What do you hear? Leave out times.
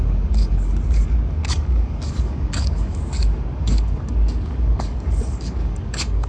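Outdoor ambience.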